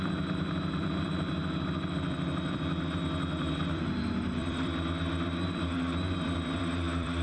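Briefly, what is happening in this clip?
TBS Discovery quadcopter's electric motors and propellers whining, heard close from the onboard camera.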